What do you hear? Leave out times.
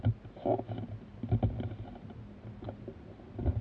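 Handling noise of a metal jack plug's shroud and a speaker cable being fitted together by hand: scattered light clicks and small knocks with rustling, at no steady rhythm.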